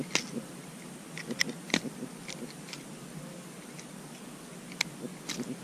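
Scattered light clicks and taps, about a dozen spread over several seconds, as a freshly caught piranha and the fishing tackle are handled in the kayak.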